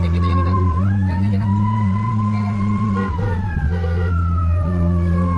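A siren wailing, its pitch sweeping up quickly and sliding slowly down, over steady low tones that shift in steps.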